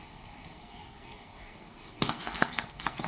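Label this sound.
cupping pump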